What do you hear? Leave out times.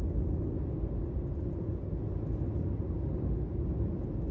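Steady low rumble of a car on the move, tyre and road noise without a clear engine note.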